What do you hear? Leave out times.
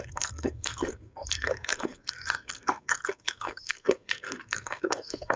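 Close-miked biting and chewing of crisp golgappa (pani puri) shells filled with curd: steady rapid crunching.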